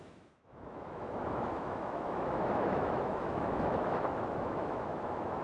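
Steady wind rushing over the microphone. It fades almost to nothing just under half a second in and swells back up within a second.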